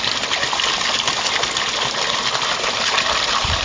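Flowing stream water rushing steadily, with a dull low bump near the end.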